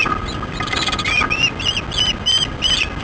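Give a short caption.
Ospreys calling.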